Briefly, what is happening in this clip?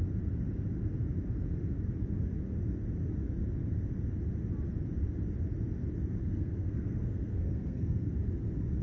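Airliner cabin noise after takeoff: the engines and rushing air make a steady low rumble that does not change.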